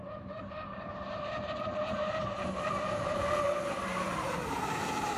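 Unlimited hydroplane's turbine engine whining at racing speed over the hiss of its spray. The whine grows louder, then falls in pitch from about four seconds in as the boat passes by.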